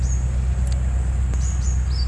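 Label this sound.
fish splash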